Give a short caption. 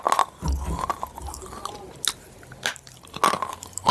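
Close-up chewing and crunching of baked edible clay, a person's mouth making irregular crisp crunches among softer wet mouth sounds.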